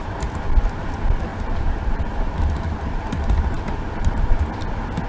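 Computer keyboard being typed on, irregular key clicks, over a low steady background rumble.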